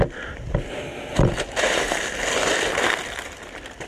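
Dry fallen leaves crackling and rustling as a gloved hand pushes through the leaf litter: a few sharp crackles in the first second and a half, then about a second and a half of continuous rustling that fades out.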